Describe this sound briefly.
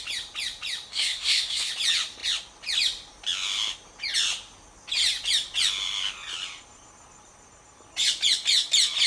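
A flock of parrots calling: shrill screeches repeated in quick clusters.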